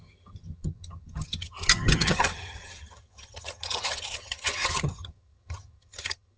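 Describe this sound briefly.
Cardboard trading-card hobby box being torn open by hand and its foil-wrapped packs handled: irregular tearing, crinkling and clicking of cardboard and foil.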